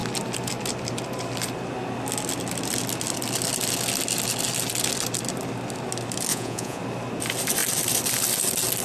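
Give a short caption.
Dry toppings such as crushed cookies, cornflakes and chocolate chips being scattered onto a crepe, in about five crackly, rustling bursts, over a steady low hum.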